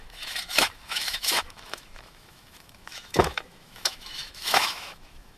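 A pointed shovel cutting into dry, clumpy soil, a gritty scrape and crunch with each stroke. About five strokes come at uneven intervals, the one about three and a half seconds in the loudest.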